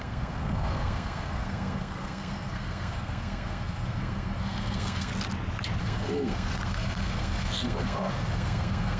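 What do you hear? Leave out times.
Engine of a shrimp boat running on the water, a steady low hum with several even low tones that slowly grows louder.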